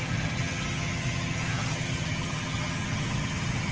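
Kubota BX23S compact tractor's three-cylinder diesel engine running steadily as the tractor drives down off a trailer ramp; its note steps up and gets a little louder about a third of a second in.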